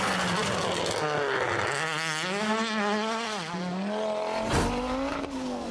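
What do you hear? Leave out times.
Audi rally cars' turbocharged engines at full throttle, the pitch climbing and dropping again and again as they run up through the gears.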